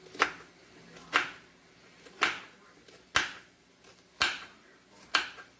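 Kitchen knife cutting into a peeled yellow onion on a cutting board: a crisp snap with each cut, about one a second, seven in all.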